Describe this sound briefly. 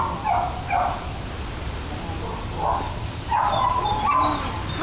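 A dog barking.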